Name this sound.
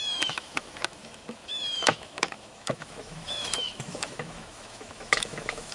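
bird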